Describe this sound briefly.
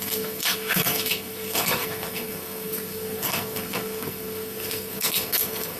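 Irregular light clicks and knocks of a small kitchen knife and hands working a red onion, trimming and peeling off its skin, over a steady faint hum.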